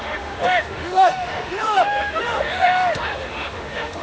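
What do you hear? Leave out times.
Men shouting short, raised calls across an outdoor soccer field during play, several voices one after another, over a low steady rumble.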